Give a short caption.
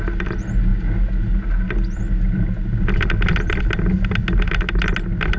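Car interior while driving on a wet city street: a steady low rumble of engine and tyres.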